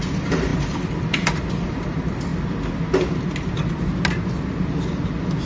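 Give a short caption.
Scattered small plastic clicks and taps as wires are pushed into slotted plastic wiring duct and the duct is handled, irregularly spaced.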